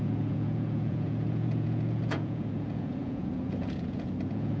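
2000 Chevrolet Silverado pickup driving on a paved road, heard inside the cab: a steady low drone of engine and tyre noise. A single sharp click comes about two seconds in, and a few faint ticks follow a little later.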